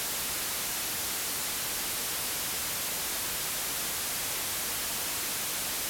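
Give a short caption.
Loud, steady static hiss, even and unchanging, strongest in the high frequencies.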